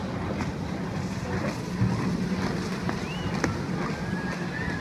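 Wind buffeting the microphone over the steady drone of a distant jet ski engine, which grows a little stronger in the middle. A few faint, thin high whistling glides sound over it.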